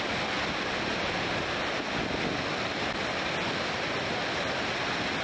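Cold lahar flood, a torrent of volcanic mud and water, rushing down a river channel as a loud, steady roar of churning water.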